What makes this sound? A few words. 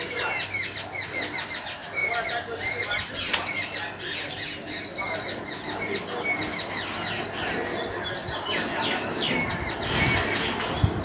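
bird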